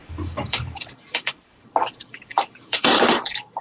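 Cooking utensils and cookware being handled at a stove: a scatter of light clicks and knocks, with one louder short rattle about three seconds in.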